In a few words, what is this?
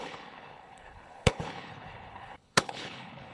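gunshot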